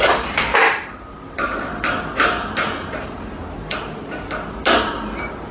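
Irregular clicks and taps of a screwdriver and plastic retaining clips against a pedestal fan's metal wire grille as a grille clip is pried loose. The sharpest click comes a little under half a second in.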